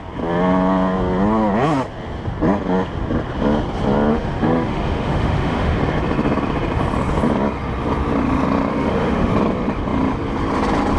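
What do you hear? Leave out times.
Dirt bike engine revving hard and easing off again and again as the rider works through corners and straights on a motocross track, heard from the rider's helmet camera.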